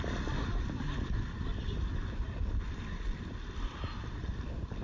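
River water rushing around a raft, with wind buffeting the microphone in irregular low thumps.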